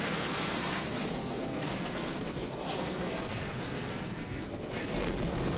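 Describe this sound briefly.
Space Shuttle main engines (three liquid-fuel RS-25s) igniting on the launch pad: a sudden start into a loud, steady rush of rocket noise.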